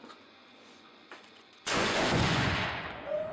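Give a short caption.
An exploding target going off.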